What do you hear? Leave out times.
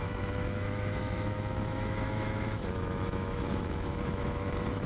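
Kawasaki Ninja 300's parallel-twin engine at full throttle, revving up through the gears with four upshifts, each a brief drop in pitch, over loud wind rush.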